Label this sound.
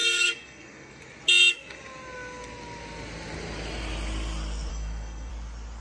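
vehicle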